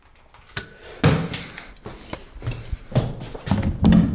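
A run of knocks and clatter as objects are handled. There are metallic clinks about a second in and a heavy thump, the loudest sound, about four seconds in.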